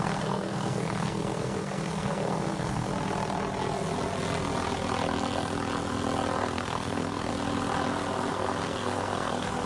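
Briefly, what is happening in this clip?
Helicopter carrying a hanging aerial tree-trimming saw, its rotor and engine running loud and steady.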